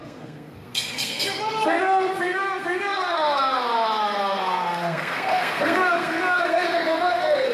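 Loud, drawn-out shouting close to the microphone, breaking in suddenly about a second in with long calls that slide down in pitch, over the noise of a boxing crowd.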